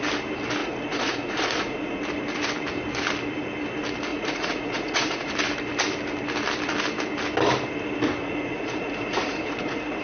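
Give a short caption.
WuQue M 4x4 speed cube being turned fast, a dense run of plastic clicks and clacks.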